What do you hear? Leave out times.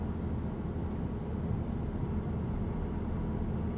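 Steady engine and tyre hum heard from inside a car's cabin while driving at an even speed.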